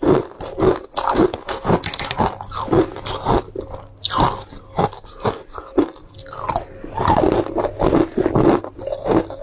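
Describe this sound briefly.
Close-miked crunching and chewing of hard molded ice between the teeth.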